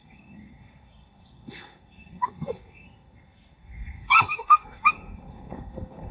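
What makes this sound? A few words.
dog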